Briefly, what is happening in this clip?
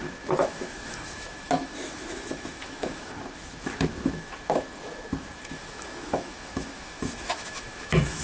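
Thin plywood model-boat kit parts being handled and fitted together on a table: scattered light wooden clicks and taps at irregular intervals, about a dozen.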